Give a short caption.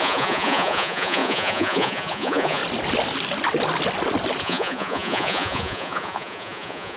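Canoe paddle strokes splashing and river water rushing along the hull of a Dagger Ocoee whitewater open canoe.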